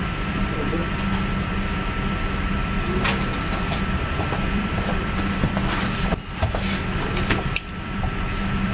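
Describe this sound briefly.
Steady background hum and hiss with a thin high tone.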